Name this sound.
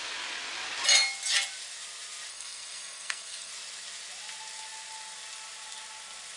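stirring food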